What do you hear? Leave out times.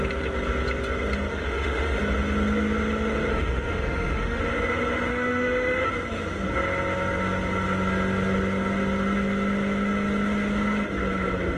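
Triumph Dolomite Sprint's 2-litre 16-valve four-cylinder race engine, loud inside the cabin, pulling hard with its pitch climbing through the gears.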